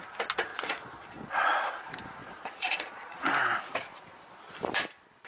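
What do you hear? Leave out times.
Aluminium extension ladder clanking and clinking as someone climbs it, gloved hands and a cordless drill knocking against the metal rungs. Irregular sharp clanks.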